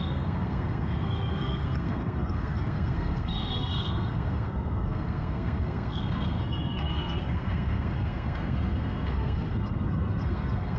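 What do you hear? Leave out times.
Passenger train hauled by a WAP-5 electric locomotive rolling over a steel truss bridge: a steady rumble of wheels on the rails and girders, with short high squeals now and then.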